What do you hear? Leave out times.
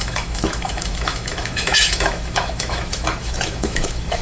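Bernese Mountain Dog eating steak, gravy and kibble from a stainless steel bowl: sloppy chewing with irregular clinks and clatters against the metal bowl.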